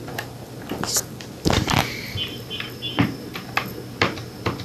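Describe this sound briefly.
Typing on a Corsair K68 mechanical keyboard with Cherry MX Red linear switches: irregular key presses.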